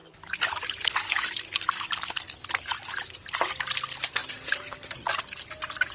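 Water splashing and dripping as hands are rinsed and rubbed under it, in quick irregular splashes that start just after the beginning.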